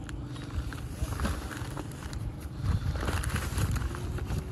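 A sack of cement being tipped out onto a heap of sand and gravel: a soft hiss of pouring powder and rustling of the sack, in two spells, over a low rumble and a few small knocks.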